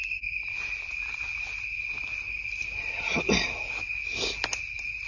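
Crickets chirring steadily at one high pitch, with a couple of faint knocks past the middle.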